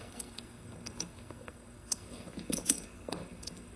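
Light clicks and taps as a precision screwdriver and its small bits are handled, with a cluster of sharper clicks between about two and three and a half seconds in.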